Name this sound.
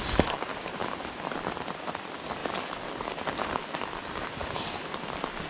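rain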